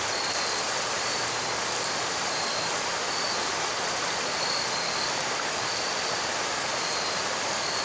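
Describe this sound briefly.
Muskingum River water rushing past in a steady wash, with a faint high chirp repeating at a regular pace.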